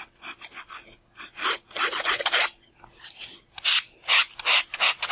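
Sandpaper on a sanding block rubbing along the edges of a foam-plastic model's tail fin in repeated short strokes, faint at first, louder from about one and a half seconds in, then a quicker run of strokes in the second half.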